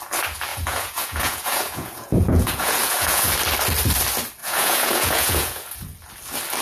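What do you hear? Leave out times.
Plastic bubble wrap and shrink wrap crinkling and crackling as hands pull and peel it.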